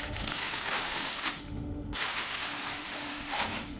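Rustling and crinkling as a round of Arabic flatbread (khubz) is handled and pulled apart, in two stretches with a short pause about one and a half seconds in. A faint steady hum runs underneath.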